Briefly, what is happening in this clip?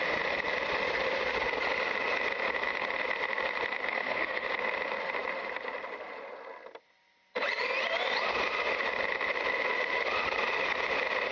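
Traxxas UDR RC desert truck's brushless electric drivetrain running, heard from a camera mounted on the truck: a steady motor and gear whine over tyre and rumble noise as it drives across gravel and grass.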